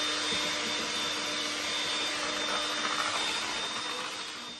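Electric hand mixer running steadily, its beaters whirring through a thin spinach, egg and milk cake batter in a plastic bowl. The sound dies away near the end as the mixer stops.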